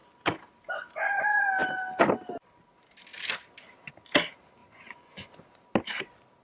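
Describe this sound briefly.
A rain-soaked wooden pallet being pried apart with a pry bar: repeated knocks, cracks and clatters of metal on wood and loosened boards.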